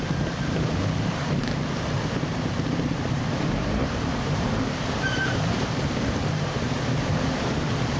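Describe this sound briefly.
Trials motorcycle engine running as the bike is ridden slowly through a rocky stream section, over the steady rush of fast-flowing stream water.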